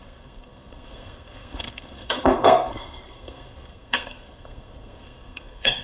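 Ceramic kitchenware and utensils clinking on a kitchen counter: two sharp knocks close together about two seconds in, then single clinks near the middle and near the end.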